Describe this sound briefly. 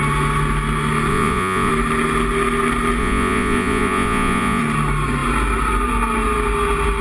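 Datsun 260Z's race-prepared 2.6-litre inline-six heard from inside the cockpit at full throttle on track.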